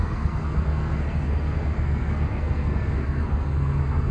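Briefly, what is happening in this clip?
2020 Chevrolet Corvette Stingray's 6.2-litre V8 idling steadily, a low, even hum heard from behind the car near the exhaust.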